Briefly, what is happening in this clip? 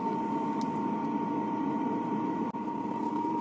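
Chinese Webasto-type diesel air heater running during start-up, heard at its exhaust under the van. A steady hum and whine rise slowly in pitch, with a few faint clicks.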